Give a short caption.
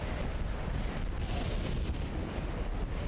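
Wind buffeting the microphone: a loud, steady low rumble with a rushing noise over it, mixed with the sound of a large container ship passing close by on the water.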